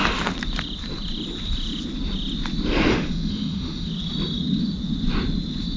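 Slow, soft footsteps on grass, a few steps a couple of seconds apart, over a steady high trill of insects.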